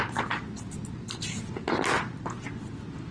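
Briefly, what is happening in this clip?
Pages of a picture book being handled and turned: a string of short paper rustles and flicks at irregular times.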